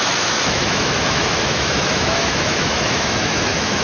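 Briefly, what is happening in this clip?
Steady rush of water from a swollen, fast-flowing river in flood and a tall waterfall pouring into it.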